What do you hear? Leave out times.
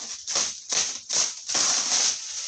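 Clear plastic stretch wrap being cut with a small knife and pulled away, crinkling and crackling in a continuous run of irregular crackles.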